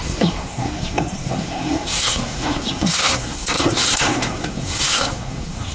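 Cow being milked by hand: milk squirting into a steel pail in short spurts, about five of them from two seconds in.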